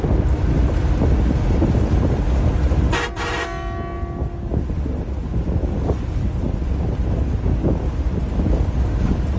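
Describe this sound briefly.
Bus engine and road noise heard from inside the driver's cab, loud and steady.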